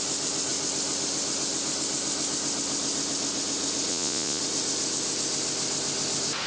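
Horizontal boring mill's integrated facing head turning on the spindle: a steady pulsing machine hum with a loud hiss over it. Near the end the sound changes suddenly to a quieter, duller machine sound.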